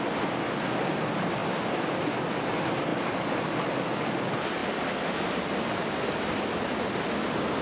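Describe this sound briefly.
Waterfall and white water of the River Lyd: a loud, steady rush of water falling and churning in a pool, unchanging throughout.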